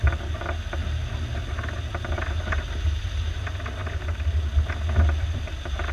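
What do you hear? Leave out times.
1987 Suzuki SJ413 LWB's 1.3-litre four-cylinder engine running as the jeep crawls over a rough, muddy trail.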